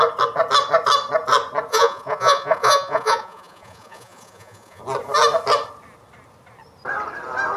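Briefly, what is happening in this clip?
Canada geese honking: rapid strings of loud, nasal honks from several birds, overlapping into a dense chorus for much of the time.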